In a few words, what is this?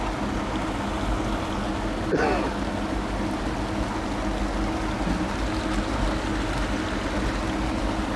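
water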